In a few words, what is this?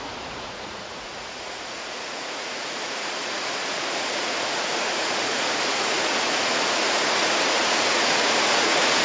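river water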